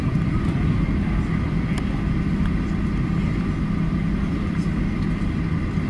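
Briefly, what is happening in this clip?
Cabin noise inside a Boeing 737 taxiing: a steady low rumble and hum from the idling jet engines and the airframe rolling over the taxiway, with a few faint clicks.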